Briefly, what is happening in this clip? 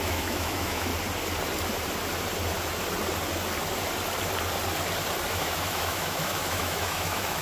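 Small spring-fed stream running steadily over rocks, an even trickle of water.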